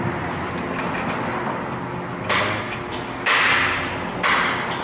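A few sharp knocks about a second apart, each trailing off briefly, the loudest just past the middle: a tool striking the steel steering knuckle and ball-joint hardware on a pickup's front suspension as the ball joints are seated.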